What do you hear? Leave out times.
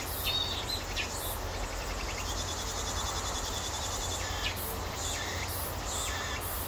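Cicadas shrilling in chorus in a persimmon orchard at the height of summer.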